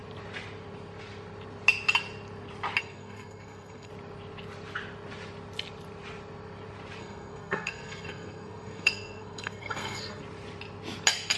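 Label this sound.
spoon and bowl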